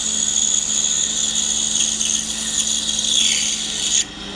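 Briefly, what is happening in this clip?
Pegas band saw with a fine blade cutting through a small block of buckeye wood, a steady hiss over the motor's hum.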